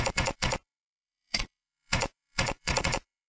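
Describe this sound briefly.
Typing on a computer keyboard: quick runs of key clicks.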